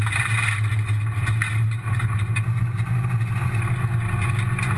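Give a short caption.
Rally car's engine running hard under load at a fairly steady pitch, heard from inside the stripped cockpit, with tyre and gravel road noise from the forest stage at speed.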